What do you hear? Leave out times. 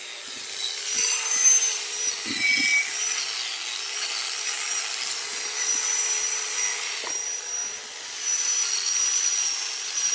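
Corded angle grinder working on the forklift's steel bodywork.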